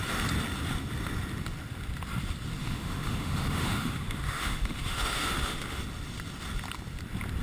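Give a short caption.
Skis carving linked turns on packed snow.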